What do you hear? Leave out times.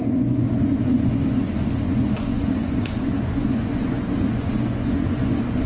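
Ford 347 stroker small-block V8 crate engine running on an engine dyno.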